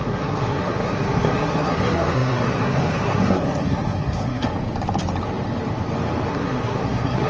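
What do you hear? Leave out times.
Diesel engine of a Nissan Diesel Space Runner KC-RM211GAN city bus heard on board, idling steadily.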